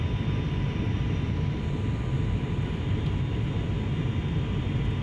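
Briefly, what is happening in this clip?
Turboprop airliner's engines and propellers in flight, heard inside the cabin: a steady low drone with a thin, steady high whine running through it.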